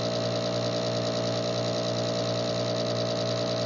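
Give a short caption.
Farm tractor running a silage blower through its PTO shaft, a loud, steady mechanical drone with a fast rattle as chopped corn silage is blown up the silo fill pipe.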